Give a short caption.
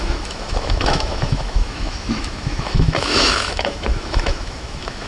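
Mountain bike rolling over rough, stony singletrack.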